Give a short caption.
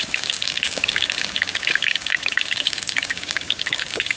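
Chicken legs deep-frying in hot oil in a wok, a steady sizzle dense with small crackling pops.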